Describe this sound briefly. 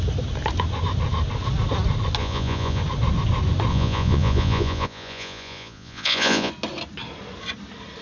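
A metal spoon scraping and clinking against metal pots and bowls as soft white curds are scooped out and knocked off into a bowl.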